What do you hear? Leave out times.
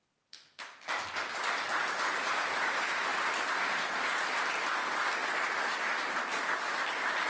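Audience applauding.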